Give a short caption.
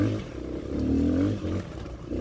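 Dirt bike engine revving up and down as the rider opens and closes the throttle.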